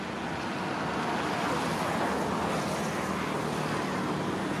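Steady rushing background noise with no clear tone, swelling slightly over the first two seconds.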